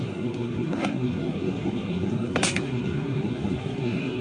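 Steady low rumbling background noise with a constant hum, and two short clicks, about a second in and again a second and a half later.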